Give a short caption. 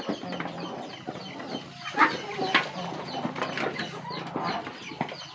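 Chickens clucking continuously as a flock feeds from a bowl, with frequent sharp taps and clicks of beaks pecking at the feed.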